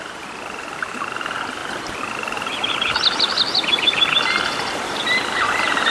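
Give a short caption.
Frogs croaking in a chorus of short repeated calls, fading in gradually.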